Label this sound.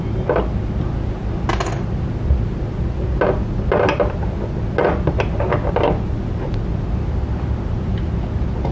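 measuring spoon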